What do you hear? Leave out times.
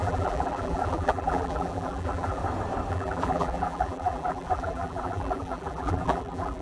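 Hankai Tramway Type 351 tram Mo 354 running, its nose-suspended traction motors and gears giving a steady whine.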